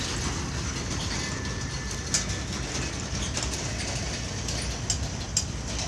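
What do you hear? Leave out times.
Leafy wild plants rustling, with scattered small crackles and snaps, as greens are picked by hand among them, over a steady low rumble.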